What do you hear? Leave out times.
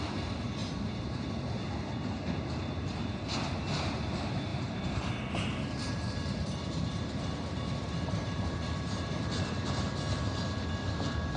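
Autorack freight cars rolling past.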